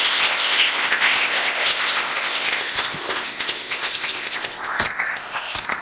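Audience applauding, a dense patter of many hands clapping that swells, then thins out and dies away near the end.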